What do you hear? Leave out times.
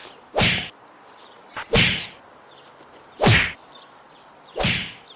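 A dog breathing heavily through its nose close to the microphone.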